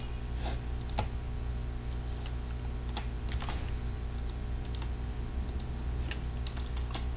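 A few separate clicks of a computer keyboard and mouse, spaced irregularly, as a command is copied and pasted into a terminal, over a steady low electrical hum.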